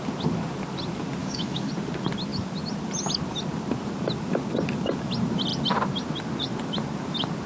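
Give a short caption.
Newborn chicks peeping faintly, with many short high cheeps scattered throughout.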